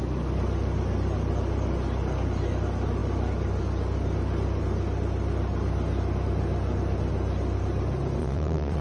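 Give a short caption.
River ferry's engine running steadily, heard from on deck.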